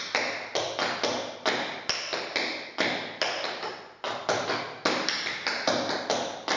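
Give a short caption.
Metal taps on tap shoes striking a hard tiled floor in a quick, rhythmic run of crisp clicks.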